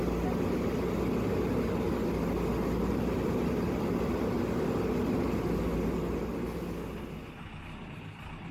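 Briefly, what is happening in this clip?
Diesel engine of a JCB 3DX Super backhoe loader running hard as it tows a stuck pickup truck out of a drain.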